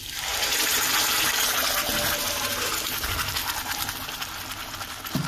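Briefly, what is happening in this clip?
Ground onion-tomato paste poured from a mixer-grinder jar into hot butter and cumin in a kadai.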